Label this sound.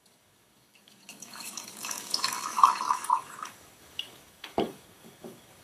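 pouring water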